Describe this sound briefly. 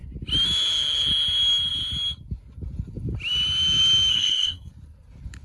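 A whistle blown in eight long, steady blasts with short gaps between them, each opening with a quick upward slide in pitch. It is a pigeon keeper's feeding call, bringing the returning young racing pigeons down into the loft.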